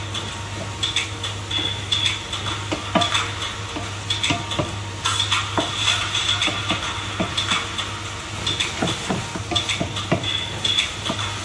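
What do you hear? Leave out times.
Mushrooms and chicken sizzling in a stainless-steel frying pan as a wooden spoon stirs them, with frequent scrapes and taps of the spoon against the pan, over a low steady hum.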